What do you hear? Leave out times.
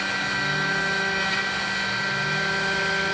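CNC vertical milling machine's end mill cutting a metal block: a steady spindle whine, with lower motor tones that switch on and off and briefly glide in pitch as the table moves.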